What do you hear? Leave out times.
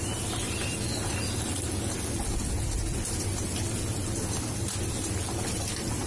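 Thin fish curry boiling in a kadai over a gas stove, a steady low bubbling with a few faint clicks, as pieces of rohu fish are slipped into it one by one.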